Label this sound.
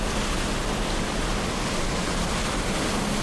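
boat engine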